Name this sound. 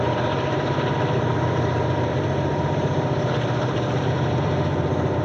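diesel locomotive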